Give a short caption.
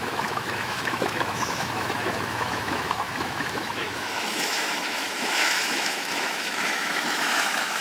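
Small geyser boiling and splashing in its crater.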